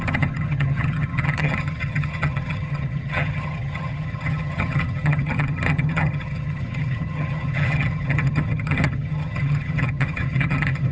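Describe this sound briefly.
Continuous rush of water and wind past an A-Class catamaran's hull as it sails fast, heard close to the water, with a couple of brief knocks from the hull.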